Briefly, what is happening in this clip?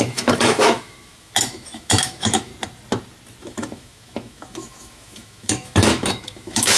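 Valve springs, a spring collar and a C-clamp valve spring compressor being handled and set on a shovelhead cylinder head.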